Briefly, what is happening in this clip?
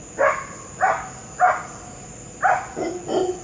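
A series of about a dozen short, sharp animal calls, like yips or barks, spaced unevenly in the dark trees, which the uploader takes for monkeys. A steady high insect trill runs underneath.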